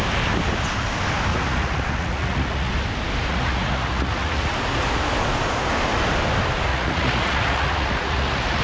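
Steady rush of whitewater river rapids around an inflatable raft, with wind buffeting the microphone and adding a low rumble.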